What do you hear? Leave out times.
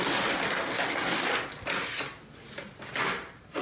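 Paper rustling and crinkling as a folded instruction manual and its packaging are handled, in several irregular bursts with short pauses.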